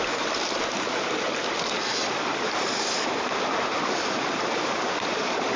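Stream water flowing steadily, a constant rushing wash with a faint click or two.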